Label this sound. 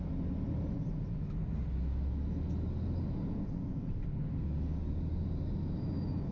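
truck engine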